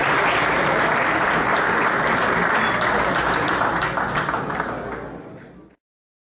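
Audience applauding, a dense patter of many hands clapping. It fades over the last second and then cuts off abruptly.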